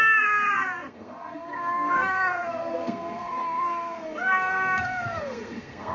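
Kittens yowling: a string of long drawn-out meows, each about a second and falling in pitch at its end, some overlapping; the loudest comes right at the start.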